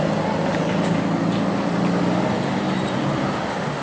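Steady road traffic passing close by: car and motorcycle engines running with tyre noise on the road, an even low engine hum underneath.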